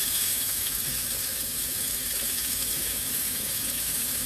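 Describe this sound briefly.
Slices of hanwoo beef sirloin sizzling in a hot frying pan as more raw slices are laid in. The hiss is steady, with a couple of faint clicks.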